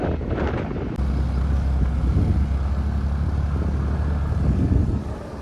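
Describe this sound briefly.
Motorbike ride heard from the pillion seat.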